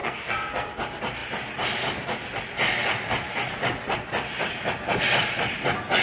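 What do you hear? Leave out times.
Nevada Northern Railway steam locomotive No. 81 working hard past, its exhaust chuffing in a fast, even beat.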